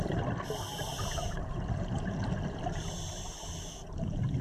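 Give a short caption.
A scuba diver's regulator underwater.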